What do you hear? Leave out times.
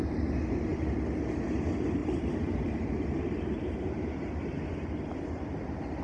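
Freight train cars rolling past on steel rails.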